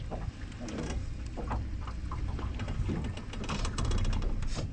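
Wind buffeting the microphone, a steady low rumble, with scattered small knocks and a quick run of clicks near the end.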